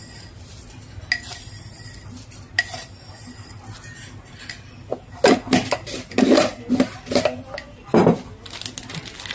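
A metal spoon clinking against seasoning containers and a stainless-steel pot as seasonings are added: two single clinks with a short ring, then a quick run of taps and knocks, the loudest about eight seconds in.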